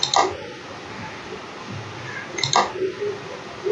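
Computer mouse clicking: two quick clicks about a third of a second in, and another quick pair near three seconds.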